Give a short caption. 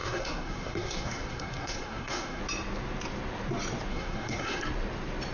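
Spoons and cutlery clinking against plates and bowls in a scattering of separate light clinks, as food is served and eaten.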